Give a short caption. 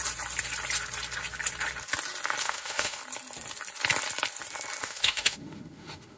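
Egg frying in an IKEA Sensuell stainless steel frying pan.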